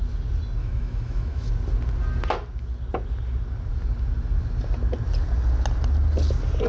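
Steady low rumble under a spoon scooping cake from a box, with two sharp clicks about two and a half seconds in, then soft eating mouth sounds near the end.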